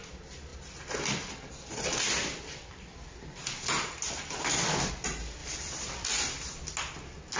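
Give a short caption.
Packing tape and cardboard flaps of a large shipping box being torn open by hand.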